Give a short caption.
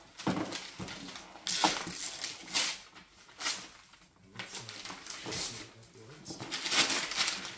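Gift-wrapping paper being torn and crumpled off a large cardboard box, in irregular rustling and ripping bursts.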